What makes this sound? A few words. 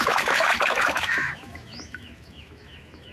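water splashing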